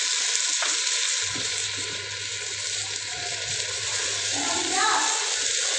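Chopped onions, tomatoes, potatoes and green chillies frying in desi ghee in a metal pot, with a steady sizzle. A few light clicks come from a steel ladle stirring in the pot as turmeric is added.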